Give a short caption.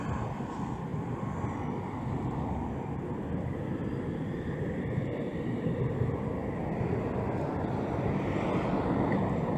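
Wind rumbling on a handheld gimbal camera's microphone while cycling, over the sound of cars and motor scooters on the road alongside.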